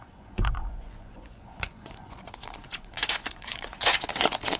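A soft thump, then from about three seconds in a foil baseball card pack wrapper is torn open and crinkles in quick, irregular crackles.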